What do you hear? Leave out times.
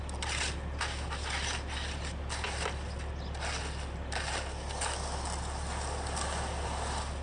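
Rake and hand tools scraping and dragging through wet concrete, with many short scrapes and knocks, over a steady low hum.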